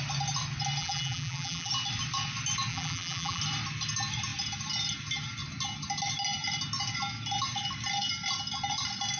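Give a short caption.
Many cowbells on grazing Maasai cattle clanking continuously and unevenly, several bells of different pitches overlapping. A low hum runs underneath, swelling at times.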